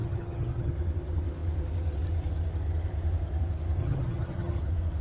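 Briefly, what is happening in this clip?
Low, steady diesel rumble of EMD high-hood GP18 and GP9 locomotives with 567-series engines, drifting in slowly with a freight train.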